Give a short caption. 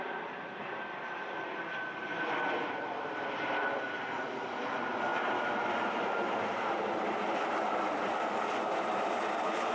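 Southwest Airlines Boeing 737 jetliner on final approach passing low overhead, its twin turbofan engines growing louder as it nears, with a high fan whine slowly falling in pitch.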